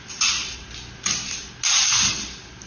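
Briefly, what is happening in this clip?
Polypropylene hollow-sheet (corrugated plastic) panel being folded by hand into a box: irregular knocks, scrapes and the rasp of the flexing plastic sheet on a concrete floor.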